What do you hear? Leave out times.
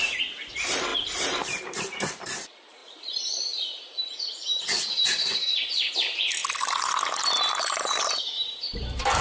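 Small birds chirping and twittering over and over, with the light scraping and clicking of a small spatula stirring damp soil.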